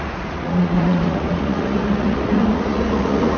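SBB Re 450 electric locomotive's traction drive whining as it accelerates, a steady tone that begins about half a second in and rises slowly in pitch, with a second higher tone joining near the end, over rail and yard noise.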